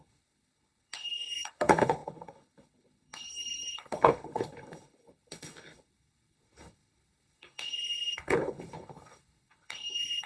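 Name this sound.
toy scanner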